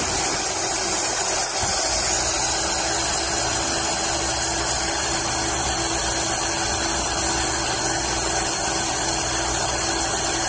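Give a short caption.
AXXAIR orbital welding head for stainless sanitary tube: a few sharp clicks as it is clamped shut around the tube, over a steady machine hum.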